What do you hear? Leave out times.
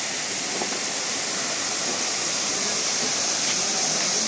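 Waterfall: falling water giving a steady, even rushing hiss.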